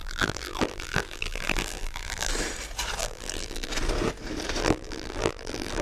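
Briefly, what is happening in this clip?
Dense crunching of a cola-soaked block of compacted crushed ice as it is pressed, bitten and chewed, with many quick crackling bites.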